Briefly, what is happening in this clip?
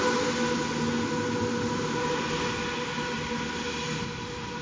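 Class 170 Turbostar diesel multiple unit passing close by and moving away, its diesel engines humming with steady tones that gradually fade.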